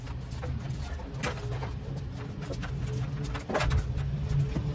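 Two sharp knocks from construction work on the eaves, about two seconds apart with the second the louder, over a steady low hum of an engine running.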